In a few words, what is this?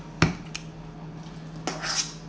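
ice cream scoop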